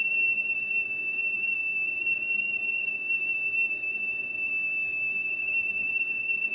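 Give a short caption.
Whistling kettle at the boil: one steady, high whistle that holds its pitch.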